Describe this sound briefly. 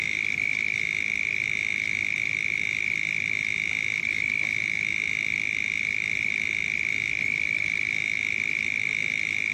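A chorus of frogs calling, merged into one steady, unbroken high-pitched trill, over a faint low rumble.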